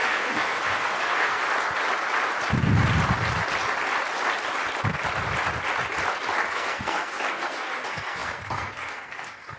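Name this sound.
applause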